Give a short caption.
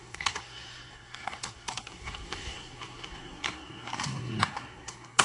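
Typing on a computer keyboard: irregular key clicks.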